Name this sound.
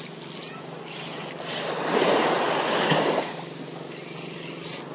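waves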